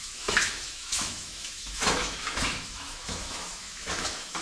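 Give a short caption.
Footsteps at a walking pace on wet, stony ground, a sharp crunch or scrape with each step, with water splashing and trickling underfoot.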